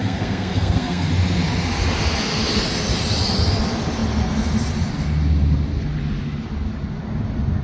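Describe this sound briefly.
A truck driving past: a steady rumble of engine and tyres.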